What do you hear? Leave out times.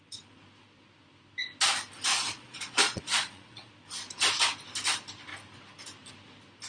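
Irregular sharp taps and slaps of hands striking each other as a person signs, in scattered clusters.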